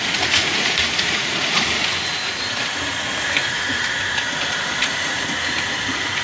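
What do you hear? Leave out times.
Model G5 tank locomotive running with four suburban coaches up a gradient.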